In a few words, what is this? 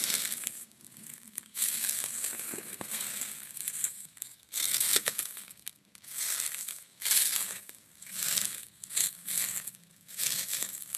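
footsteps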